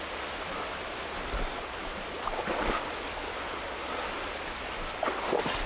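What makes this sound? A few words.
river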